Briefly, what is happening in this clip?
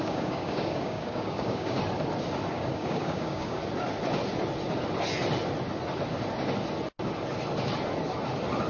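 Steady running noise heard inside a JR Narita Line local electric train (113 series) moving at speed: wheels rumbling on the rails with a faint clickety-clack of rail joints.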